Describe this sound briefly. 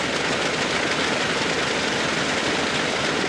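Lockheed L-1049H Super Constellation's Wright R-3350 radial piston engines running at low power while the aircraft rolls on the ground, heard from inside the cabin as a steady, loud, unbroken noise.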